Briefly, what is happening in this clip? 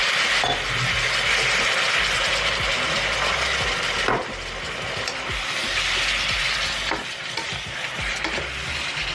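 Beef strips, peppers and onions sizzling in a hot wok.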